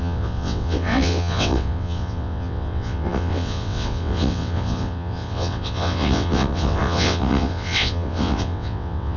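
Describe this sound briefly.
Scissors and hands cutting and tearing packing tape and packaging open on a shipped parcel: scattered snips, rips and crinkling.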